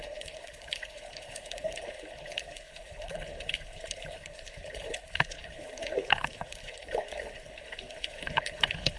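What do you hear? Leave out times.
Muffled underwater sound picked up by a submerged camera: a steady watery rush peppered with many small clicks and crackles.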